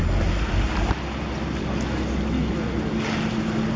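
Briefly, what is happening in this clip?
Wind noise on the microphone over sea water.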